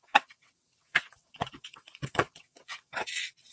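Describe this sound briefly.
Diamond-painting pen picking up round resin drills and pressing them onto the sticky canvas.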